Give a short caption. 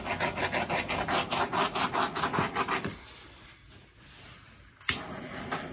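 Handheld butane torch clicked alight and burning with a steady hiss over wet acrylic pour paint to bring up cells.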